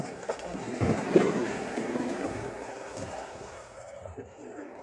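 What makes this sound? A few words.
sea waves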